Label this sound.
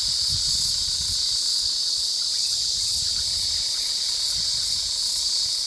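insects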